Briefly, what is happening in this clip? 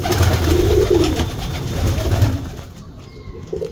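Several Satinette fancy pigeons cooing together, overlapping low pulsing coos that carry on throughout.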